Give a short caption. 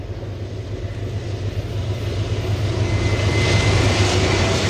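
Amtrak Coast Starlight passenger train running by behind its diesel locomotives, heard as a low engine drone under a steady rush.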